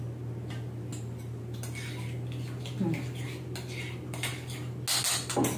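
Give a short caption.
A spoon clinking and scraping against a small bowl as a mixture is stirred, in scattered light clicks.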